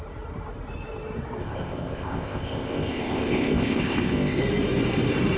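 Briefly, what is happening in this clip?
Arriva Stadler GTW multiple unit approaching and passing close along the platform.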